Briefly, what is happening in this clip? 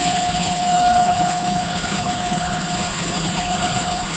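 PP/PPR pipe extrusion line running: a steady machinery hum with a constant high whine over an even hiss.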